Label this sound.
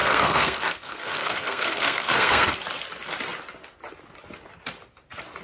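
packaging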